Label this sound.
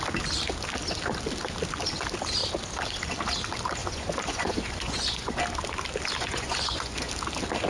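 rain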